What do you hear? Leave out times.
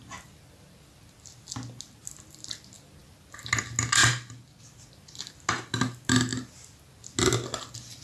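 Metal knife and spatula scraping and tapping against a glass baking dish while a baked lasagna is cut and a slice lifted out.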